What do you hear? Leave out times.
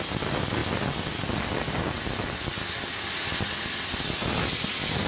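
Steady hiss of compressed air and abrasive media blasting from a handheld spot sandblaster, stripping rust from bare roof metal.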